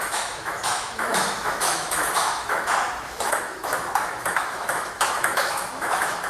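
Table tennis rally: the ball clicking sharply off the bats and the table in quick, irregular succession, with clicks from other tables in play overlapping.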